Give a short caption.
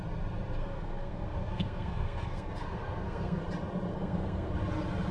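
Steady low rumble of wind and tyre noise from riding a Segway D40X electric scooter, with a few faint clicks.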